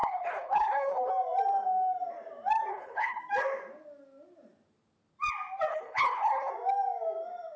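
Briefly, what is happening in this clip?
Two dogs howling together, long wavering howls that overlap, in about five bouts with short breaks between them, set off by a talking caller ID announcing a call.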